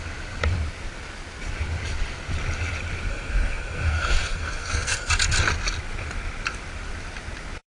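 Light knocks and clicks from a packraft and its paddle, over faint river water and a low wind rumble on the microphone. A cluster of knocks comes about halfway through, and the sound cuts off abruptly near the end.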